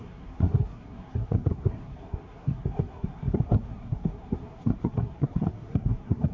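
Aerial fireworks bursting in a rapid, irregular string of low booms, several a second.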